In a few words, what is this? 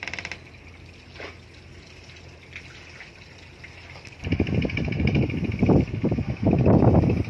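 wind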